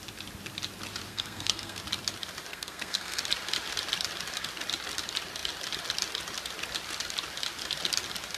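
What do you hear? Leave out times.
H0-scale model train running on the layout: a fast, irregular patter of small metallic clicks from the wagons' wheels rolling over the rail joints and points.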